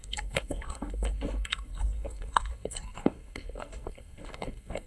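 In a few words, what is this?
chewing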